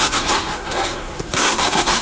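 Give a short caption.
Small kitchen knife slicing through a raw onion held in the hand: a crisp, crackling rasp as the blade cuts through the layers, in three runs of quick strokes.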